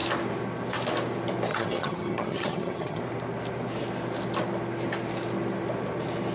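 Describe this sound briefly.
Drawknife shaving a white cedar block with the grain.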